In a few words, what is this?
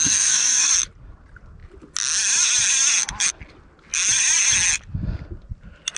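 fishing reel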